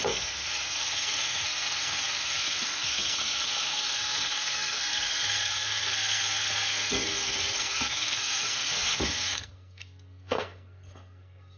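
Cordless Metabo drill spinning a brush wheel against the quad's variator shaft, scrubbing the freshly recut thread clean. It runs steadily for about ten seconds, then stops suddenly, followed by a single short knock.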